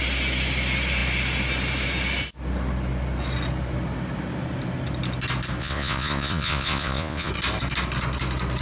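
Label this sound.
slag chipping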